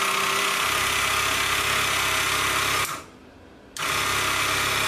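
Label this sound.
jigsaw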